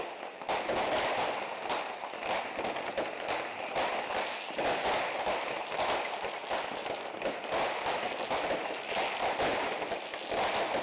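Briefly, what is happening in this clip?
Dense fireworks barrage: firecrackers and rockets going off in rapid, near-continuous loud bangs and crackling, with no pause.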